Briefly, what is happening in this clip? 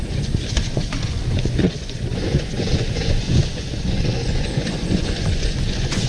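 Enduro dirt bike riding a trail: engine running with uneven, rising and falling loudness, scattered knocks and rattles, and heavy rumble from wind on the microphone.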